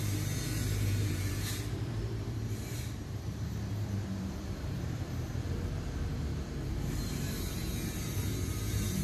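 A motor running steadily: a low rumble with a hum under a light hiss.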